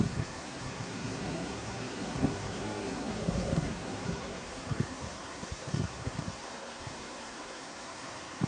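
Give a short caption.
Steady fan-like background noise, with scattered soft knocks and bumps from handling a hand mirror and mascara wand.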